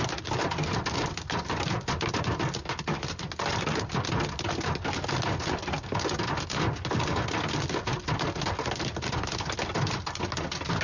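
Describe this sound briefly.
Hail and rain pelting the car's roof and windshield, heard from inside the cabin: a dense, continuous clatter of impacts.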